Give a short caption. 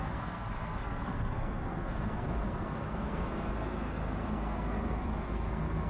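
Steady low outdoor rumble with a hiss above it, with a few faint, sharp ticks scattered through.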